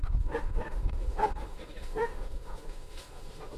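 A dog barking, several short barks, over a steady low rumble.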